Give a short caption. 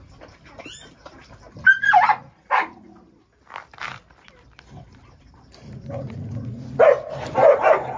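Young puppy crying in short high-pitched yelps that fall in pitch.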